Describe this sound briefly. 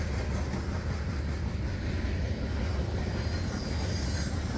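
CSX freight train rolling past: a steady, loud rumble of the cars on the rails.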